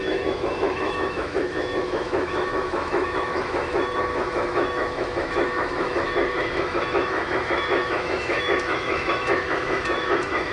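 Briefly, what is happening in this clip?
Large-scale garden model steam train running on its track: the locomotive's electric motor and gears whir steadily, with a fast even clicking rhythm of wheels over the rails.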